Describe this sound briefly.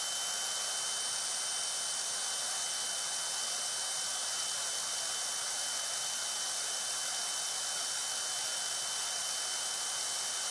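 Electric drill running steadily with a high whine as a small bit drills slowly into the steel case of a two-stroke motorcycle engine's crankshaft oil seal.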